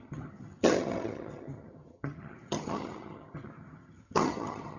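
Tennis rally: a tennis ball struck by rackets with loud pops, about three strikes spaced roughly two seconds apart, with softer ball bounces on the court between them. Each one rings on in the echo of a large indoor tennis hall.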